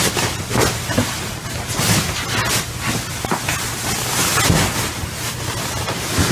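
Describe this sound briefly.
Scattered soft rustles and knocks of bedding being handled.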